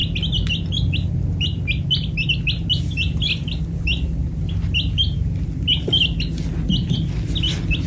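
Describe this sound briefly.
Baby chicks peeping: a constant stream of short, high cheeps from several chicks, over a low steady hum.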